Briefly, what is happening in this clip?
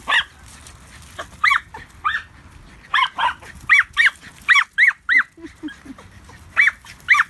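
Border Terrier barking.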